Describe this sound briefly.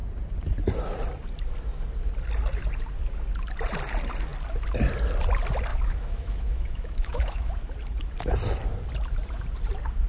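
Lake water sloshing and splashing around a camera held at the water surface by a floating swimmer, with a steady low rumble of water and wind on the microphone.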